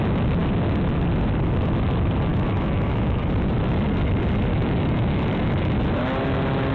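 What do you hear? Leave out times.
Model Sopwith Camel's engine and propeller heard from a camera on the plane, with steady wind rush over the microphone.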